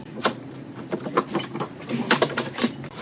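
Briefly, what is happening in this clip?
Woodworking tools at work.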